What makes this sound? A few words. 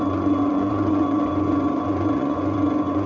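drill press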